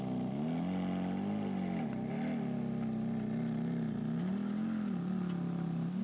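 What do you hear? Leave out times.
Ferrari F430 Spider's V8 running at low speed.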